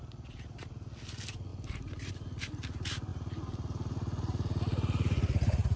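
A small motorbike's engine running as it rides up and passes close by, growing steadily louder to a peak about five and a half seconds in, then starting to fade. A few light scrapes sound close to the microphone in the first half.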